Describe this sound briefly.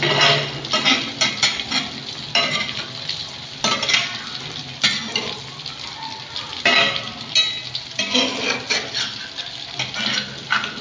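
Sliced galangal and ginger frying in oil in a wok: a steady sizzle broken by frequent sharp crackles and pops.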